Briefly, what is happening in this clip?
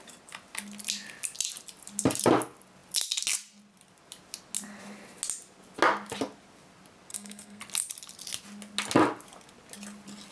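Flat-blade screwdriver prying and scraping metal connector tabs off 18650 lithium-ion cells, with the cells knocking together and on the desk. Irregular sharp metallic clicks and scrapes.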